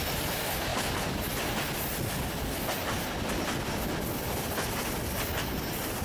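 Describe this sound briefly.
Passenger train running along the line, heard from the carriage window: a steady rush of wheels on rail and wind, with the clickety-clack of the wheels over rail joints.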